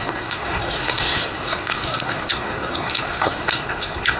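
Close-miked chewing of grilled frog meat: faint, irregular wet mouth clicks and smacks, roughly two a second.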